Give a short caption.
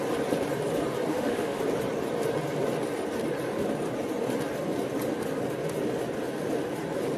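Miniature railway passenger car running along 7¼-inch gauge track: a steady rumble and clatter of small wheels on the rails.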